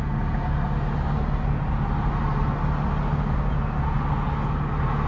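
BMW M4's S55 twin-turbo inline-six idling steadily, heard from inside the cabin: an even low drone with no rise in revs.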